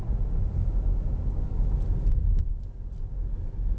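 Low road and engine rumble of a moving car heard from inside the cabin, with a few faint clicks about two to three seconds in.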